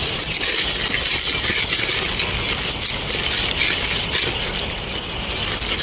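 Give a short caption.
Thin plastic bag crinkling and rustling in the hands, a faint, irregular crackle with a few sharper clicks.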